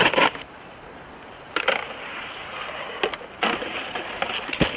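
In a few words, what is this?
snowboard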